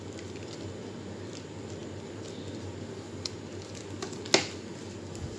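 Soft, faint scraping of a block of cheese rubbed over a hand grater onto the martabak, over a steady low hum, with one sharp click about four seconds in.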